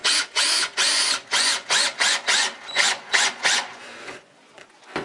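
DeWalt DCD780M2 18 V cordless drill/driver driving a screw into a wooden block in a quick series of short bursts, about three a second, for most of four seconds. A single thump follows near the end as the drill is handled.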